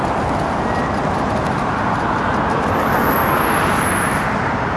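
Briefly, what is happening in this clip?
Road traffic: cars passing on the street beside the walkway, a steady hum of tyre and engine noise that swells several times as each car goes by.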